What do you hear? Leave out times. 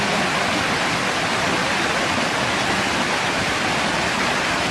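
Small waterfall pouring over rock ledges into a shallow pool: a steady rush of falling water.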